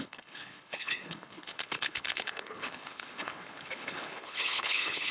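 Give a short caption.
Handling of camping gear: rustling and clicking.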